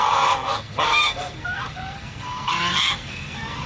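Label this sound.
goose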